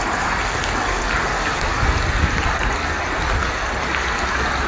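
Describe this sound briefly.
Muddy rainwater flowing in a steady rush over a dirt street. Low rumbles come and go beneath it.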